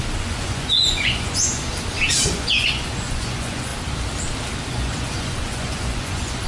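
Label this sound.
bird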